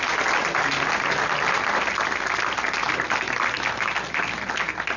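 Congregation applauding, many hands clapping at once, thinning out near the end.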